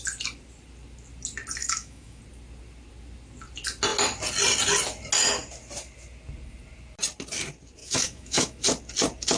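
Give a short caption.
A knife chopping a green onion on a plastic cutting board.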